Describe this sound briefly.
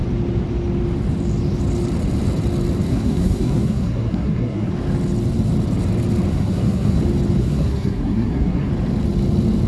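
Steady low rumble of a car idling, heard from inside the cabin, with a faint steady hum that keeps cutting in and out.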